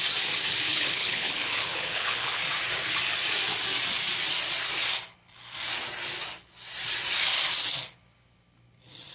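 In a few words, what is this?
model locomotive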